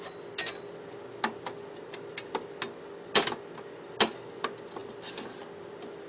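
Irregular sharp clicks and knocks of plastic and metal parts as the envelope feeder's grey guide plate is handled and fitted back onto the feed deck, over a steady low hum.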